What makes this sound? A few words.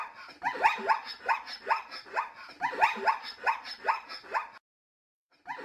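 animal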